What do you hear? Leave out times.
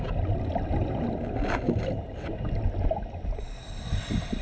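Muffled, churning rush of water with gurgling bubbles, heard from underwater through an action-camera housing.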